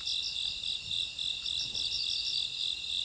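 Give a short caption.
A chorus of crickets chirping at night.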